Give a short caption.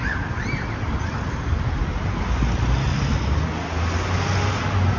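City street traffic running steadily beside the walkway.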